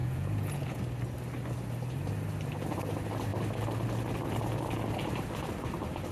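Footsteps through dry fallen leaves, a busy crackling that is thickest in the middle, over a low steady drone.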